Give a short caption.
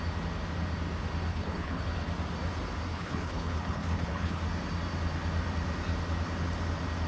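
Heavy diesel machinery running steadily with a continuous low rumble and a faint high whine, over a faint murmur of people.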